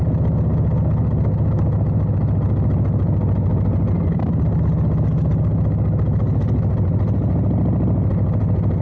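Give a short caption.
Stage 2 Harley-Davidson Street Bob V-twin running at low revs through Bassani sweeper exhaust pipes, a steady deep exhaust note.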